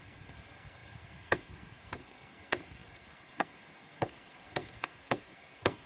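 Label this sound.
wood chopping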